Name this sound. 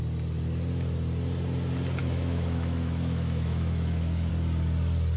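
car engine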